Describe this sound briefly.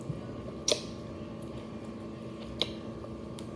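Close-up mouth sounds of a girl chewing and sucking on something held in her mouth.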